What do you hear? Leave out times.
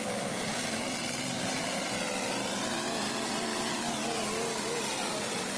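Demolition derby cars' V8 engines revving and running, their pitch rising and falling.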